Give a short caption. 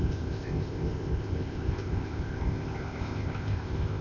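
KAI CC 201 diesel-electric locomotive's engine running with a steady, loud low rumble as the locomotive passes close by.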